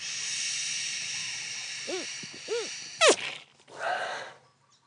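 A person blowing hard through cupped hands into the end of a garden hose: a long rush of air with three short squeaks that rise and fall in pitch, then a quick breath out about four seconds in. The hose leads to a water heater drain clogged with sediment, so it is really hard to blow into.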